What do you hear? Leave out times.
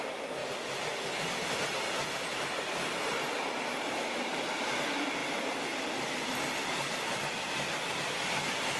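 Long train of open coal wagons rolling steadily past on the track, a continuous noise of wheels on rails.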